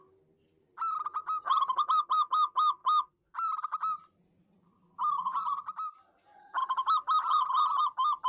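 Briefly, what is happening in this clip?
Zebra doves (perkutut) calling.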